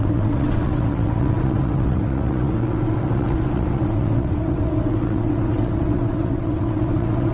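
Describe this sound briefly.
Alexander Dennis Enviro200 single-deck bus heard from inside the saloon.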